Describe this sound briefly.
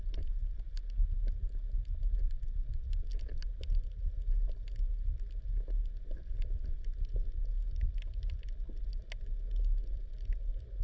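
Underwater sound recorded through a camera: a steady low rumble of water moving against the camera, with scattered sharp crackling clicks from the reef.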